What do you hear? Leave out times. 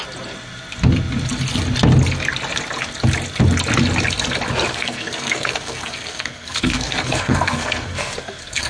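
A thin stream of tap water running into a stainless steel sink as eggs are rubbed clean under it by hand.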